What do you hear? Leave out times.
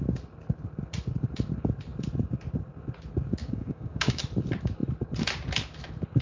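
A Jindo-mix dog panting rapidly and steadily, with scattered sharp clicks.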